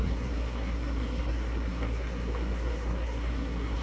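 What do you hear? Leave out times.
Rear-loading garbage truck running at the curb.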